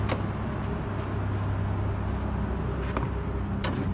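A few sharp clicks and knocks from the Alfa Romeo's door and cabin being handled, the loudest about three and a half seconds in, over a steady low engine hum.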